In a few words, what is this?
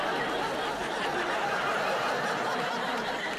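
crowd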